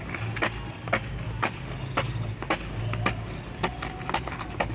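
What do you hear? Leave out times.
Skateboard on rough pavement.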